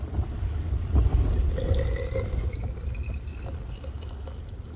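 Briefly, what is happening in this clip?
Hot water being poured into a hot water bottle, a faint tone rising in pitch as the bottle fills.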